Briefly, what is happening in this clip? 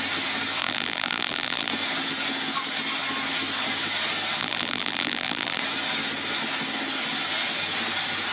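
Vertical band saw running steadily while logs are pushed through the blade and sawn into slabs: a continuous mechanical noise with a low hum, and a high hiss that comes and goes several times.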